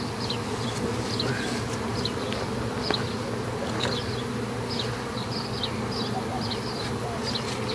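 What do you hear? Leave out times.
Honey bees from a disturbed colony buzzing as a dense, steady hum.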